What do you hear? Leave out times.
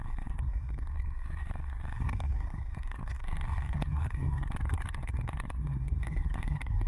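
ATV engine running steadily under load while riding a trail, heard up close with a strong low-pitched drone.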